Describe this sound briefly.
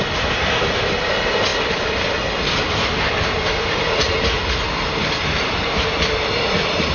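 Freight train of container flatcars rolling past, a steady rumble of wheels on rail with repeated clacks over the rail joints and a faint steady squeal from the wheels.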